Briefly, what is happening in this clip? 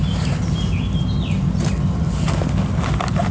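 Gear being unpacked by hand.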